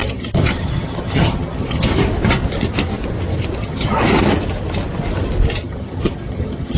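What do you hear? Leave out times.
Mini chestnuts clicking and clattering as they are fire-roasted and handled: irregular sharp clicks.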